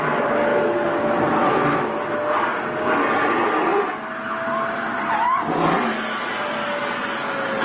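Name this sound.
vacuum cleaner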